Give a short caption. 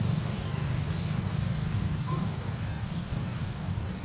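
Steady outdoor background noise: a low rumble and hiss with a thin, steady high-pitched whine running through it.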